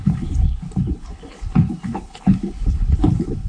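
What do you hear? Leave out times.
Irregular knocks and handling noises on a small fishing boat over a low, steady rumble.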